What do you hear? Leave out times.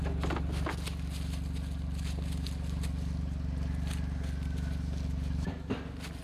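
A vehicle engine running steadily.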